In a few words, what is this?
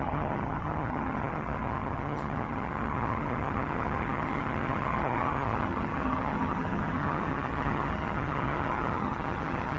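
scooter engine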